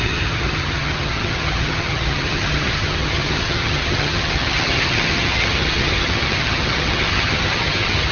Yilan City, Taiwan - Place the morning
Place the morning, Rainy Day, Traffic Sound, Birdcall, Binaural recordings, Zoom H4n+ Soundman OKM II